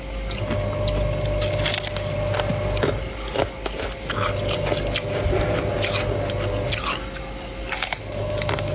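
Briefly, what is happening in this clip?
Thick, soft frost being scraped and pulled off the walls of a chest freezer by hand, its ice crystals crunching and crackling in a dense run of small clicks.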